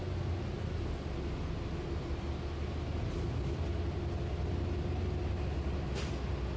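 Transit bus under way, heard from inside the cabin: a steady low engine and road rumble with a faint steady hum. A brief sharp click comes about six seconds in.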